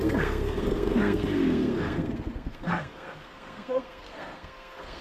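KTM 300 XC-W two-stroke dirt bike engine revving up and down under load as it works through deep snow, then backing off and going quiet about three seconds in. A short 'oh' near the end.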